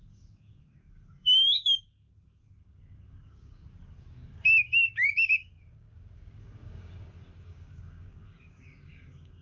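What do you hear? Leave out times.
Orange-headed thrush singing.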